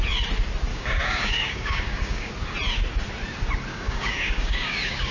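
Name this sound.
animal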